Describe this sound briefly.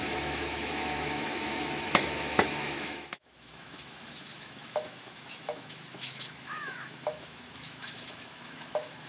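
Scattered light metallic clinks and taps of steel sickle blanks, cut from an old tractor plough spring, being handled and laid down, over a steady low background.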